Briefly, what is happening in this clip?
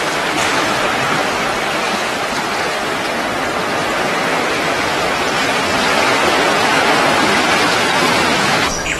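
Small waves washing against a rocky shore.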